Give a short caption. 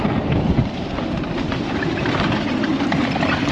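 Wind buffeting the microphone, mixed with irregular crunching and crackling of footsteps on gravel.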